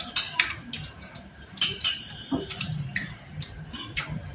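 Scattered small clicks and taps of people eating at a table: a spoon tapping a small bowl and boiled soybean pods being handled and shelled.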